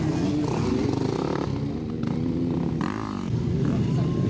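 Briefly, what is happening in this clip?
Several enduro dirt-bike engines running close by, revs rising and falling as the riders blip the throttle through a slow muddy section.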